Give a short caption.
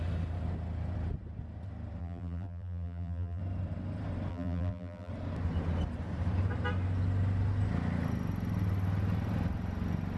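Auto-rickshaw engine running steadily while driving through city traffic, heard from inside the passenger cab, with road and traffic noise around it.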